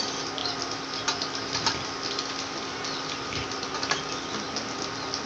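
Egg-and-potato pakoras deep-frying in hot oil in a steel pan: a faint sizzle with scattered, irregular crackles and pops.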